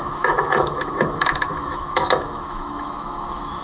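Scattered metal clinks and taps of a hand wrench being fitted onto bolts and fittings on a tractor's hydraulic coupler bracket, with a quick run of sharp clicks about one and a half seconds in, over a steady faint hum.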